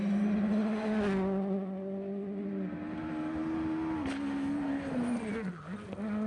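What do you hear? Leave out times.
Rally cars' engines revving hard on a gravel stage, the note rising and dropping sharply again and again through gear changes and lifts as one car after another passes.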